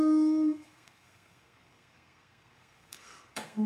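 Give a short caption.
A man's voice doing vocal siren warm-ups: four separate pitch slides with pauses between them. The first slides down.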